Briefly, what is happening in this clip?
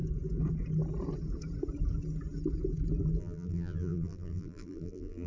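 Underwater sound picked up by a camera below the surface.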